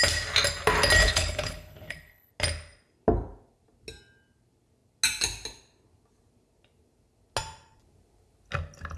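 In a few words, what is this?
ice in glass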